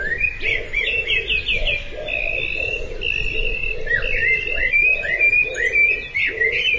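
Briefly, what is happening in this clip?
Birds chirping and trilling in runs of quick repeated high notes, with short pauses between phrases.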